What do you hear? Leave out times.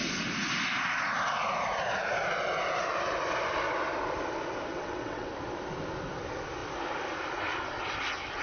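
Kerosene-burning model jet turbine in an RC T-45 Goshawk at takeoff power.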